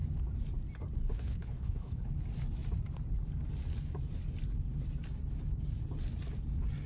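Car driving slowly along a rough, patched country lane, heard from inside the cabin: a steady low rumble of engine and tyres, with scattered small knocks and rattles from the bumpy surface.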